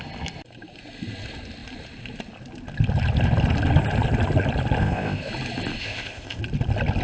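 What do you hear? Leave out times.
Scuba diver breathing through a regulator underwater.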